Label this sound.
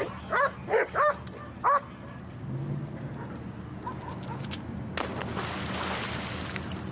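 dog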